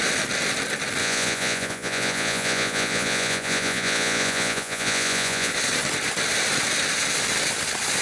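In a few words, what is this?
firework fountain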